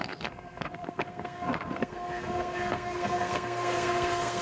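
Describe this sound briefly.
Approaching CN diesel freight train sounding its air horn in steady tones, with wind gusting across the microphone.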